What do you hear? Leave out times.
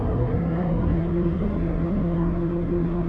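Citroën Saxo race car's four-cylinder engine pulling under load, its pitch climbing slowly for a long stretch.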